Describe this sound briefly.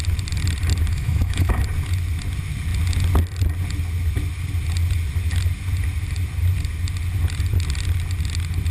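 A 1974 VW Beetle's 1600cc air-cooled flat-four engine is driving the car steadily up a rutted mud lane, heard as a continuous low rumble mixed with wind on the microphone. Scattered knocks come from the car jolting over the ruts.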